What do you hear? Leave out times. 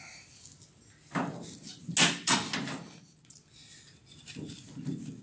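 Ratchet strap being cranked tight, its pawl clicking, pulling a bent door in against a wooden block.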